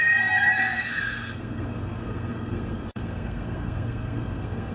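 Queensland Rail New Generation Rollingstock electric train with its traction motors whining in several gliding tones that fade out about one and a half seconds in. After that comes a steady low rumble and hum from the train.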